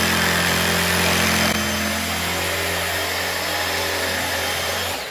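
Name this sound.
jigsaw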